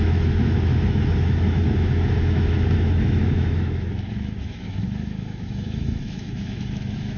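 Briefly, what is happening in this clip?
ATV engine running as it drives across lake ice.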